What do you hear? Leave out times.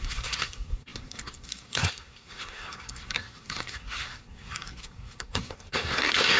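Dry tinder handled by hand: a bundle of dry grass and birch bark crumpled and torn.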